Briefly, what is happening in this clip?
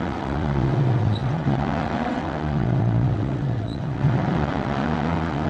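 An old jeep's engine revving hard, its pitch rising and falling again and again under heavy load as it climbs a steep, rutted mud track.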